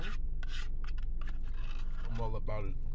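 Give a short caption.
A spoon scraping and tapping in a paper sundae cup, over a steady low hum inside the car. A few short hummed murmurs come from the eaters.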